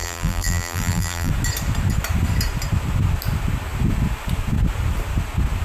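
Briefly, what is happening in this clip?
Metal spoon clinking against a ceramic coffee mug as coffee is stirred, a series of short ringing clinks, over dull low knocks and bumps.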